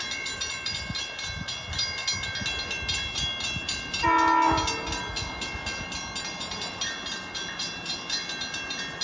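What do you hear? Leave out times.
Long Island Rail Road push-pull train approaching with its C3 cab car leading, sounding its horn in four blasts (long, long, short, long), the standard grade crossing signal, the last blast the loudest.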